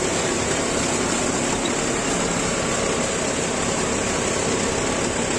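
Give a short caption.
Tractor diesel engines running steadily at working revs: one close by on the John Deere, and one just ahead driving a rotavator that churns banana stalks into the soil. The drone is unbroken, with a steady high whine above it.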